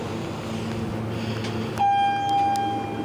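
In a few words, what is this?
elevator chime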